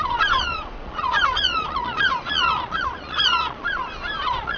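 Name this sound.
animal calls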